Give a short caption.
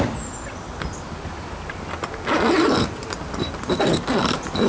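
Canvas safari tent door zip being pulled open from inside in about seven rasping strokes.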